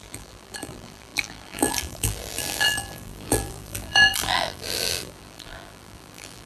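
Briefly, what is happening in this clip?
Noodles slurped from a fork and a fork clinking against a glass bowl.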